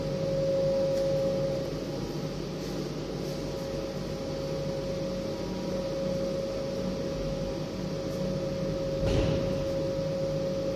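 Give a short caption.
Oral dissolving film strip machine running.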